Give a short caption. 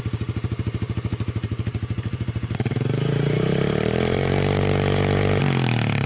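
Honda Beat scooter's single-cylinder four-stroke engine running through a cheap aftermarket WRC 'mber' bucket-style exhaust.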